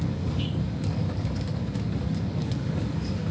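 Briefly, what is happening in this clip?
A moving city bus heard from inside the cabin: a steady low rumble from the engine and road, with many small clicks and rattles from the bus body and fittings.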